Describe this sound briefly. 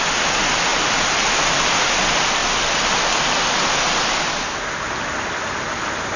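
Steady outdoor rushing noise of wind and water at a loch shore, changing level and tone sharply at three points as the shots change.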